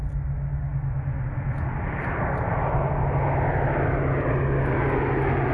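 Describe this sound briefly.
Steady even rushing noise with a low hum.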